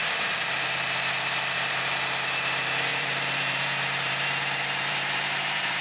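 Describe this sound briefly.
Twin-turbocharged Corvette Z06 7.0 L V8 running on a chassis dyno at 10 psi boost. The revs climb and drop several times, hold steady.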